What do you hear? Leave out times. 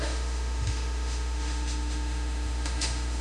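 Steady electrical mains hum, with a few faint, brief knocks.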